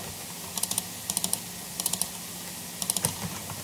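Short groups of sharp clicks from a computer's mouse and keys, coming in quick clusters several times with pauses between them, over a faint steady low hum.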